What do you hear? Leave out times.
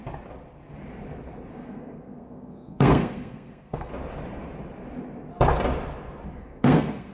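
Aerial fireworks shells bursting overhead.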